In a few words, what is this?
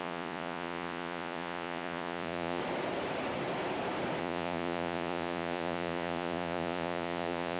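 rapid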